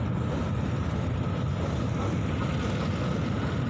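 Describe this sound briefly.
Long freight train's covered wagons rolling past, a steady rumble of steel wheels on the rails with a faint steady high tone running through it.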